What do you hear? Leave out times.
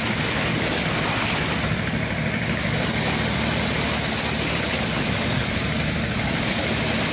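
Small waves washing up onto a sandy beach, rising and falling in gentle surges over a steady low rumble.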